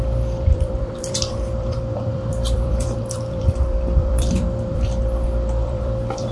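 Close-miked chewing of pizza crust, with soft wet mouth sounds and a few short crackles, over a steady low hum.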